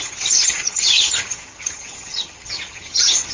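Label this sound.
bird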